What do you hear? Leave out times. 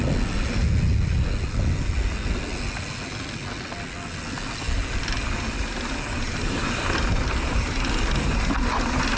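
Mountain bike riding down a dry dirt trail: tyres rolling over dirt and the bike rattling over the bumps, heard through the camera microphone with a steady low rumble.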